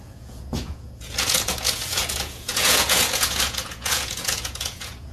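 Parchment paper crinkling and rustling as a hand handles the folded sheet on a rosin press, in a stretch of a few seconds.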